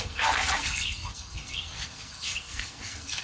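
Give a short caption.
Sweet potatoes being scrubbed with a sponge in a bucket of water.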